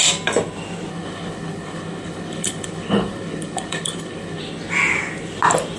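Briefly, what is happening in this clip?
Kitchen utensils clinking and knocking: a steel mixer-grinder jar of spice paste and a bowl handled against a metal kadai.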